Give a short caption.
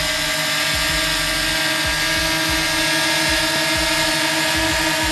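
Small quadcopter drone hovering just above the ground, its propellers and motors giving a steady high whine made of several held tones.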